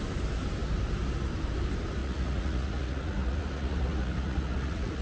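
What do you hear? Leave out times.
Steady outdoor city ambience with a low rumble and no single event standing out.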